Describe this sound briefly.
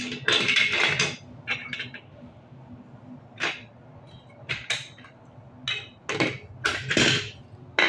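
Hard plastic Lego Duplo bricks clattering and clicking as hands rummage through a pile and fit pieces together, in irregular bursts of knocks and rattles.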